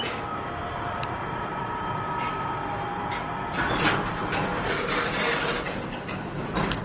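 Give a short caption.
Hydraulic elevator in motion: the pump motor hums steadily, with a whine of several steady tones while the car travels.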